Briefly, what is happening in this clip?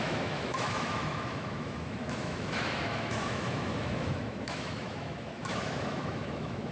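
Badminton doubles rally.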